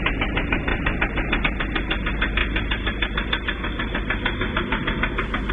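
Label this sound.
ticking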